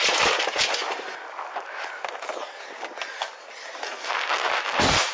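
A few sharp knocks, then lighter rustling and clatter, with one loud thump about five seconds in.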